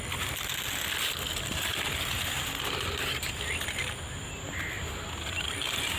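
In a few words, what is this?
leaves rustling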